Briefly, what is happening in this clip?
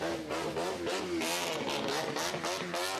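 Tuned drift car engines.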